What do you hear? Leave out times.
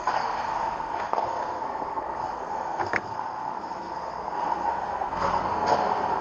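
Ice hockey play on a rink: steady scraping of skate blades on the ice with a few sharp clacks scattered through, over a constant rink hum.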